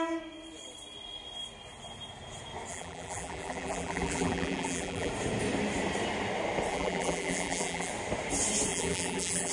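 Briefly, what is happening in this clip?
EMU local train approaching and running past close by.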